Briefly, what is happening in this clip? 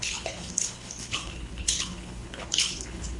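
Close-up mouth sounds of a person chewing and biting kwek-kwek (battered quail eggs) and a cucumber salad.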